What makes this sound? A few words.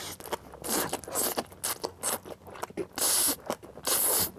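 eating noodles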